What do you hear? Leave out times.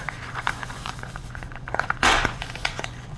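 Clear plastic blister packaging crinkling and crackling as it is worked open by hand, in irregular snaps.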